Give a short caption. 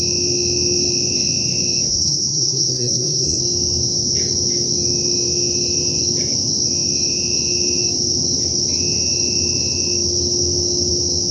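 Constant noise of industrial machinery.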